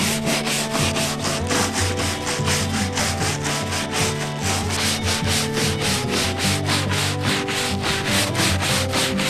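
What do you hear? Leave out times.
Stiff-bristled hand scrub brush scrubbing the wet, charred sugi wood of a yakisugi fence cap in quick, even back-and-forth strokes, washing off dirt with a TSP solution.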